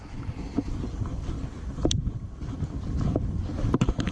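Wind buffeting the microphone, an uneven low rumble, with a few sharp knocks from footsteps and handling as the wearer walks across the grass.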